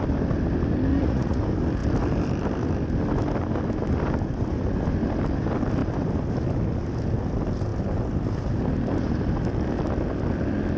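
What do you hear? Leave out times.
Dirt bike engine running at speed on a gravel trail, heard from on board, its pitch holding fairly steady with small rises and falls of the throttle. Heavy wind noise on the microphone runs under it.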